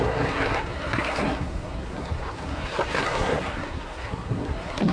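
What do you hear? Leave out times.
Wind buffeting the microphone over water sloshing against the side of a small boat.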